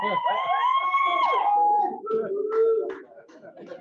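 High-pitched voices calling out in long, drawn-out cries over the first two seconds, followed by a lower voice holding a note; quieter crowd voices follow.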